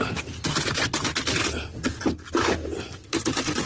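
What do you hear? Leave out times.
Dense, irregular scraping and clicking, like hard objects rubbing and tapping against a rough surface, with no steady rhythm.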